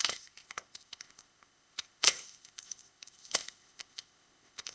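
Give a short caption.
Thin clear protective plastic film on a steel watch crinkling and crackling as fingers work it off the case.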